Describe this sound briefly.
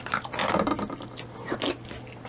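Close-up mukbang eating sounds: a person biting and chewing mouthfuls of galbi and kimchi, crunchy and wet, in several short bursts with small clicks between.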